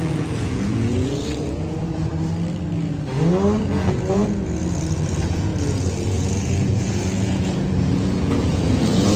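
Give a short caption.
Several compact demolition-derby cars' engines revving up and down together as they drive and spin in the mud, with scattered sharp crashes of cars hitting each other.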